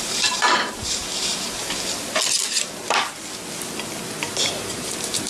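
Wooden chopsticks clacking and tapping against a ceramic rice bowl as a fried egg is tucked down over the rice: a few sharp clacks, one about half a second in and two more near the middle, with softer small ticks between.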